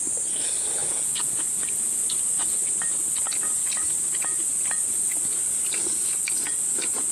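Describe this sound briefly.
Steady high-pitched drone of summer insects.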